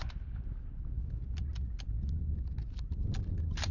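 Scattered sharp snaps and clicks, with a louder crack near the end, over a steady low rumble, moments after a shotgun shot at a turkey.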